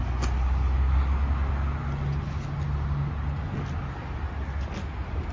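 Supercharged 6.2-litre V8 of a Ram TRX with a Starwood Customs exhaust on a remote cold start. It jumps to a loud fast idle at the opening, then settles to a lower, steady idle about three and a half seconds in.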